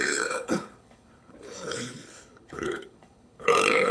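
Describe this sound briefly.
A man burping on purpose.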